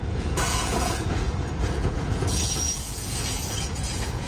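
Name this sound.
train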